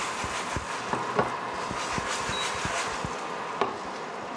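Aluminium frying pan shaken back and forth on a glass induction cooktop, its base knocking and scraping on the glass in quick, irregular taps, as the flatbread pancake is loosened before flipping.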